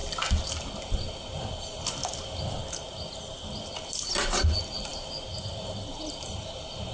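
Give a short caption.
Water dripping and lapping around a paddle board, with a few short knocks and clicks.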